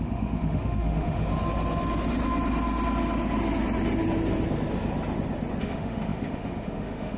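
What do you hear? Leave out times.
Freight train hauled by a ČD Cargo class 742 diesel locomotive approaching.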